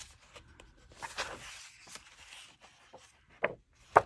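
Paper pages of a hardcover coloring book being turned by hand: soft rustling and brushing of the sheets, with a short sharp tap a little before the end.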